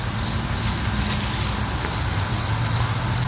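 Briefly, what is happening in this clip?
Night crickets chirping in a continuous high, finely pulsing trill over a low steady hum.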